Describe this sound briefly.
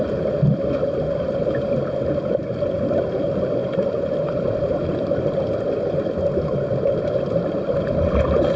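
Underwater ambience heard through a camera's waterproof housing: a steady muffled rumble with a continuous hum, and bubbling from the air escaping the sea-walking helmets.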